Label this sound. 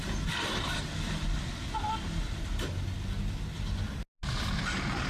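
vehicle engine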